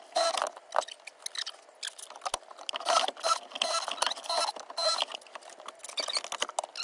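Busy, irregular small clicks, scratches and rustles of hands handling tools and small parts while fitting a fuse box to a board.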